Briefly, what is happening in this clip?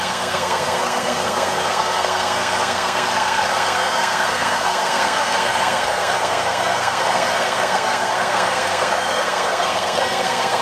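KitchenAid 2-speed hand blender running steadily on speed 1 with its head held on the bottom of the jar, a constant motor whine over the churning of the blade in liquid. It is emulsifying egg and oil into mayonnaise.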